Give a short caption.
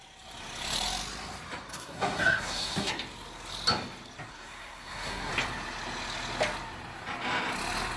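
Heavy diesel equipment running, with irregular metallic clanks and short squeaks.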